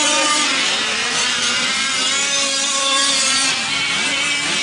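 Several small two-stroke gas engines of 5th-scale RC off-road trucks racing, overlapping one another, their pitch rising and falling as they rev and let off.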